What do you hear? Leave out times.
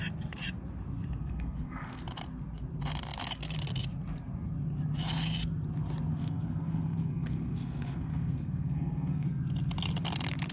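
Small steel knife shaving a dry bar of soap.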